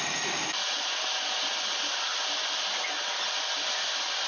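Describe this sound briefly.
Hot-air rework station blowing a steady rush of air over a laptop motherboard to melt the solder under an SMD capacitor so it can be lifted off.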